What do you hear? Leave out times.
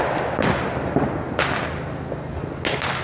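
Neighbourhood consumer fireworks and firecrackers going off near and far: more than a dozen sharp booms and cracks at irregular intervals, each echoing briefly.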